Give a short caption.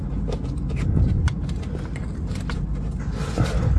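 A few faint clicks as the plastic wiring connector is pushed onto a BMW E46 coolant level sensor, over a steady low rumble.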